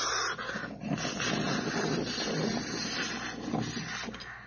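A wooden toy engine pushed by hand along wooden railway track: a steady rolling, scraping noise that fades out near the end.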